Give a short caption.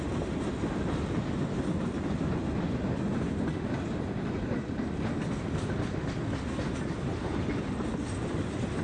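Freight train cars (boxcars, tank cars and covered hoppers) rolling past: steady, loud noise of steel wheels running on the rails, without letup.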